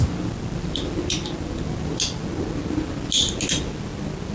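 Small crisp clicks of a blade cutting into a dry, crosshatch-scored bar of soap, about seven scattered ones, with a quick pair a little past three seconds in.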